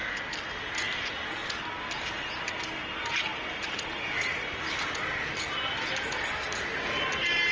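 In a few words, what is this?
traffic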